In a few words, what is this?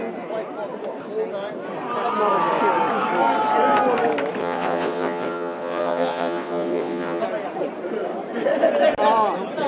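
crowd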